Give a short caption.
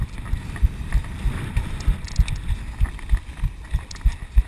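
Mountain bike ridden along a dirt singletrack, heard through a chest-mounted GoPro in its case.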